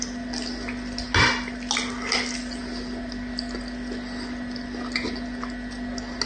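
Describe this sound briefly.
Close-up mouth sounds of a person eating pounded yam fufu and vegetable soup with fish by hand: irregular wet smacks, clicks and chewing, in clusters with quieter pauses, over a faint steady hum.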